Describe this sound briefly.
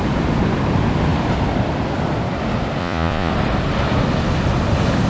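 Ocean surf breaking on a sandy beach.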